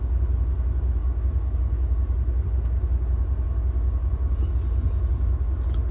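Steady low rumble of a 2022 Chevrolet Silverado HD pickup idling, heard inside the cab.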